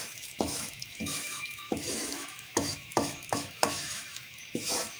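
Wooden spoon stirring gram flour roasting in ghee in an aluminium pot, knocking and scraping against the pot in short irregular taps, roughly two a second.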